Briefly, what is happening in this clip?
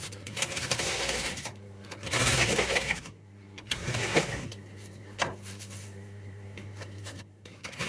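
Handling noises of sandpaper, a steel ruler and a pencil on a hardboard bench: scattered rustles, taps and scrapes.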